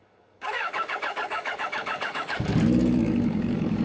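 Kawasaki GPZ 900's inline-four engine being cranked over by its electric starter, about six compression pulses a second, then catching about two seconds in and running loudly.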